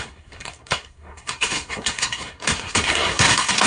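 Sheet of glossy car-wrap vinyl film crackling and crinkling in quick, irregular bursts as it is pulled up and stretched by hand over a car's rear bumper, loudest near the end.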